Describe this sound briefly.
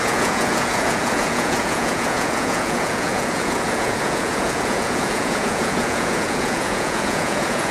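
Many towel rapier looms running together in a weaving shed: a dense, steady mechanical clatter.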